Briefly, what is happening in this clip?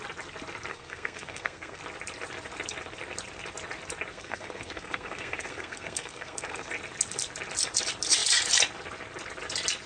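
A utensil clinking and scraping against a pot of stew at irregular intervals, stirring in consommé cubes to break them up and dissolve them.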